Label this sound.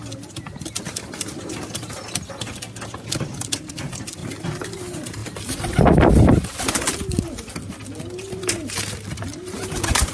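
pigeon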